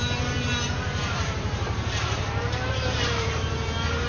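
A motor running steadily: a low, even hum with a faint higher whine that wavers slowly in pitch.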